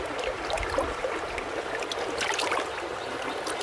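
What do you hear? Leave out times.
Shallow stream water trickling and flowing steadily.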